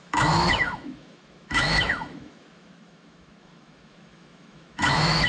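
GEPRC Cinelog35 quadcopter's brushless motors blipped three times with the drone sitting on the floor, each short burst spinning up and then winding down in pitch. The second burst comes soon after the first, and the third a few seconds later.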